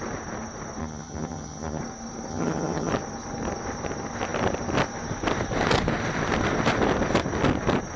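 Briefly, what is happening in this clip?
Wind rushing over the microphone of a camera riding on a Gotway MSuper2 electric unicycle as it rolls along the road, mixed with road noise.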